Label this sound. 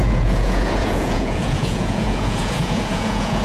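freight train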